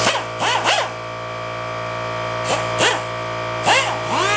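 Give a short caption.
Inline pneumatic screwdriver running as it spins thumbscrews on a metal motherboard tray.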